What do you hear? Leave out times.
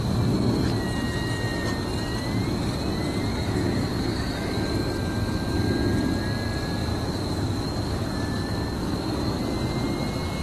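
Small electric RC airplane's motor and propeller whining faintly in the distance, its pitch rising and falling as it manoeuvres, over a steady low rumble.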